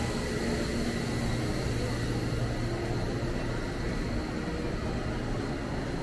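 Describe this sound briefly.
Busy train station ambience: a steady low hum and rumble under a faint murmur of commuters' voices.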